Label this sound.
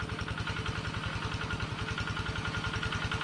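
hand tractor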